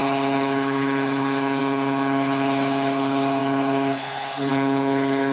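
A loud, steady droning hum made of several held tones, which dips out briefly about four seconds in and then resumes unchanged.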